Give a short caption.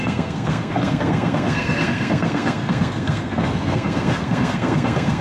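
Freight train of open gondola wagons rolling past: a steady rumble with wheels clattering over rail joints and a few faint wheel squeals.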